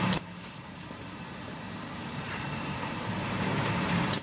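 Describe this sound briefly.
Baumer wrap-around case packer running: a dense mechanical clatter of chains, conveyors and folding gear.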